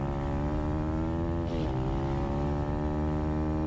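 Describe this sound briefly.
Single-cylinder four-stroke dirt bike engine, heard from the rider's own bike, accelerating up through the gears.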